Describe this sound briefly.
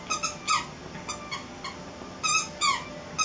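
Squeaker inside a plush dog toy squeaking again and again in short, high squeaks as a dog bites down on it repeatedly.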